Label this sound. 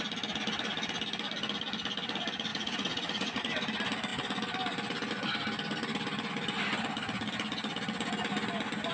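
boat engine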